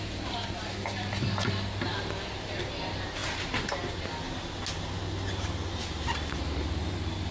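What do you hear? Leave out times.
Metal spoon scraping thick peanut butter from a plastic food processor bowl into a glass jar: soft scraping with a few sharp clicks of spoon on bowl and jar, over a steady low hum.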